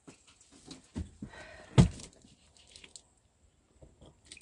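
Scattered knocks and clunks of firewood being handled and split, the loudest a single heavy thump about two seconds in.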